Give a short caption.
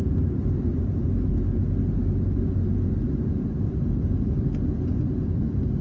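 Jet airliner cabin noise during the takeoff run and climb-out: a loud, steady low rumble of the engines and runway.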